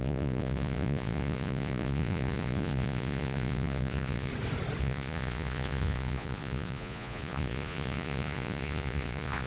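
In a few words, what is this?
thunderstorm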